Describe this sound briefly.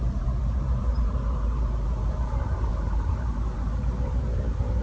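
Steady low rumble of wind buffeting the microphone, with a faint steady engine drone underneath.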